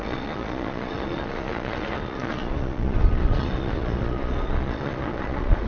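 Widebody twin-engine jet airliner on final approach: its engines make a steady rumble with a faint whine, and the low rumble grows heavier about three seconds in.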